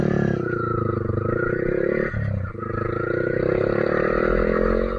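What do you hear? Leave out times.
Yamaha R15 V3's 155 cc single-cylinder engine, heard from the rider's seat.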